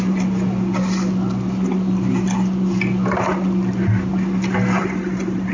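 Eating and handling sounds: quiet chewing with small rustles and clicks from a paper napkin and food packaging, over a steady low hum. A short louder sound comes about three seconds in.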